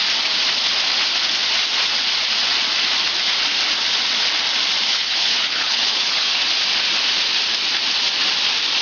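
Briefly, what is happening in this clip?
Small waterfall pouring between boulders and splashing onto rock: a steady, unbroken hiss of falling water.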